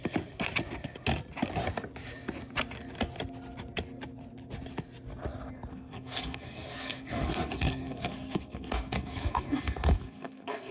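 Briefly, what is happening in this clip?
Handling noise: irregular clicks and knocks of objects being moved close to the microphone, over a faint steady low hum.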